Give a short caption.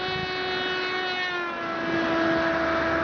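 Car horn held down as the car drives past.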